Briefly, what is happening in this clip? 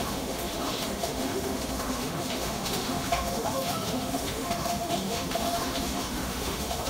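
Water running from a sink tap, a steady rushing without a break, with a faint steady hum underneath.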